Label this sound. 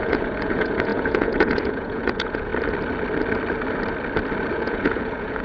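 machine noise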